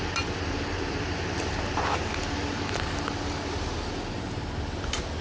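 A 2007 Chrysler Town & Country minivan's engine idling steadily, with a few scattered crunching footsteps on a gravel road.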